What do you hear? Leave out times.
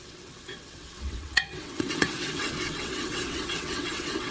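Onions frying in a pan.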